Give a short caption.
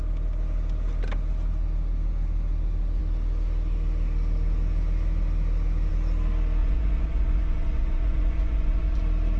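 A running engine drones steadily underneath.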